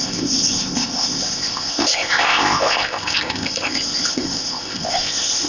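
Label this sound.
fish splashing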